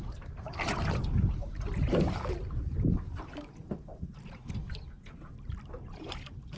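Water lapping and splashing against the side of a small boat, with wind buffeting the microphone. The louder swashes come about a second and about two and a half seconds in.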